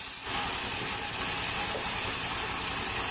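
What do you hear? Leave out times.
Engine driving a large table-mounted circular saw runs steadily as the blade cuts palm logs.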